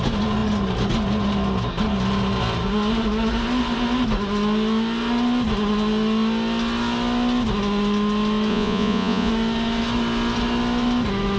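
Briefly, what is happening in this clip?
Mini John Cooper Works WRC's turbocharged 1.6-litre four-cylinder engine at full rally-stage pace, heard from inside the cabin.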